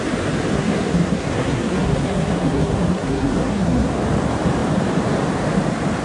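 Ocean surf breaking and washing up the beach in a steady rush of noise.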